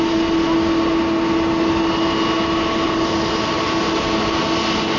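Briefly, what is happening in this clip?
Boeing 767-300 airliner's jet engines running at taxi power: a steady whine over a strong hum.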